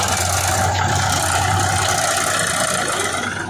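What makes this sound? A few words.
diesel engine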